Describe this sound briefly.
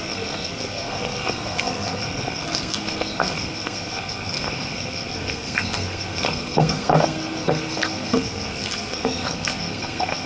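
A cricket trilling steadily, a fast, even pulsing, under short clicks and taps of fingers mixing rice on a steel plate.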